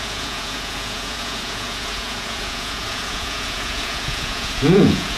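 A man's short rising hum of enjoyment, a closed-mouth "mmm" while chewing a mouthful of steamed fish, about five seconds in, over a steady hiss.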